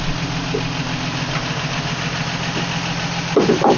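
A steady low hum of an idling engine, with two short knocks near the end.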